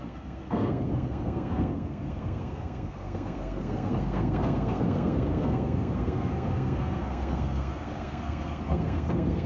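Heavy diesel truck engine running under load as a tall, loaded cargo truck drives over the steel loading ramp onto a ferry, with a sharp knock under a second in as it rises in level.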